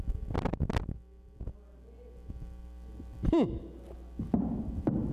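Steady electrical mains hum, broken by irregular thumps and rustles of handling noise, with a short falling vocal sound about three and a half seconds in.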